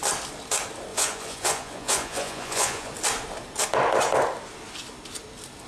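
Chef's knife chopping fresh cilantro on a cutting board, steady knocks about two a second. A little past halfway the chopping stops for a brief scraping rustle as the chopped herbs are pushed together, then it goes quieter.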